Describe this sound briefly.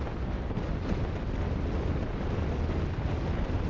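Steady wind rushing over the microphone, mixed with the road and engine noise of a vehicle driving along at speed.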